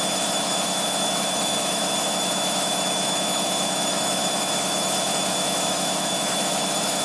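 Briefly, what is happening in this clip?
Samsung front-loading washing machine running a rinse-and-spin cycle set to 1000 RPM while standing on rubber anti-vibration pads: a steady mechanical hum with a thin, high whine held at one pitch.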